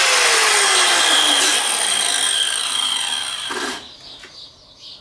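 Angle grinder with a stone-cutting disc grinding the corners off a stone slab. The loud grinding stops about four seconds in.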